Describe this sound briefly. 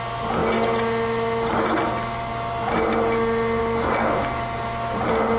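Clausing Equiptop hydraulic surface grinder running in automatic, with a steady hum from the spindle motor and hydraulic pump.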